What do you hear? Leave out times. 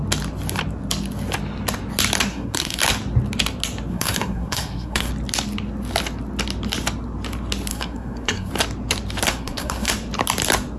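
Thin clear plastic protective film crackling and crinkling as it is peeled off a tempered-glass screen protector and handled. It comes as many small irregular crackles, in louder clusters here and there.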